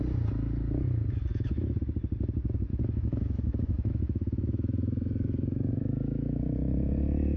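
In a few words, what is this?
motorcycle engine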